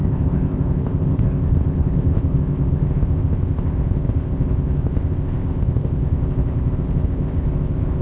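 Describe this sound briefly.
A car driving at a steady speed, heard from inside the cabin: a loud, steady low rumble of engine and tyres on the road.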